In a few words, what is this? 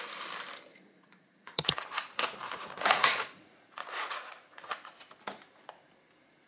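coffee beans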